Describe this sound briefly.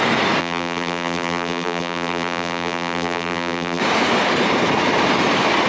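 A long freight train of empty flat wagons rolling past.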